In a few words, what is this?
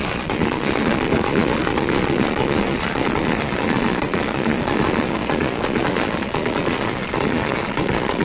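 fireworks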